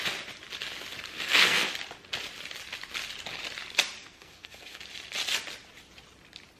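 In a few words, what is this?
wrapping paper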